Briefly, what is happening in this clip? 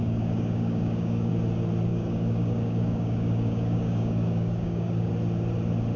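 Steady drone of a Cessna 310's two six-cylinder propeller engines at cruise power, heard inside the cabin.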